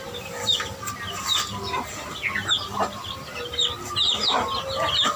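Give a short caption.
Chickens clucking and chirping nearby.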